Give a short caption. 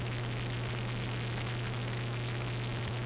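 Steady hiss with a constant low electrical hum: the recording's background noise, with nothing else standing out.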